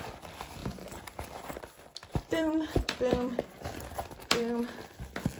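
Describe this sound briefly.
Vinyl bag crinkling and rustling as hands work it right side out, with small scattered clicks.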